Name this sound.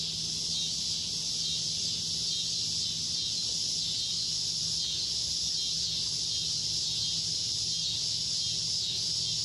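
cicada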